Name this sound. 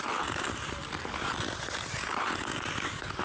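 ice skates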